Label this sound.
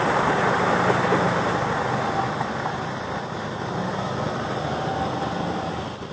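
car engine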